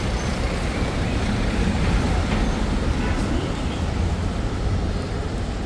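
City street traffic: a steady low rumble of passing cars and buses, with people's voices mixed in.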